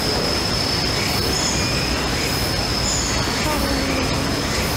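Insects singing outdoors: a steady high trill, with shorter high chirps repeating every second or two over a faint, even background.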